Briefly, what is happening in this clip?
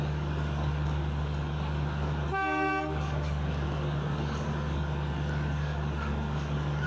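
Heritage train moving slowly, with a steady low engine drone throughout.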